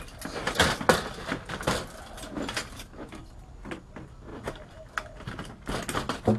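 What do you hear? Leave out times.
Plastic TV housing being lifted and pulled about on a metal chassis.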